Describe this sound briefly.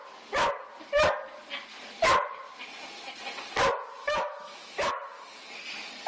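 A border collie barking: about ten short, sharp barks at uneven intervals, over the steady hiss of water running from a hose into a plastic bucket.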